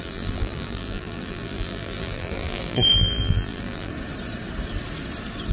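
A small metal bite bell on a carp rod dings once, a sharp strike that rings briefly, about halfway through, with a few low knocks just after.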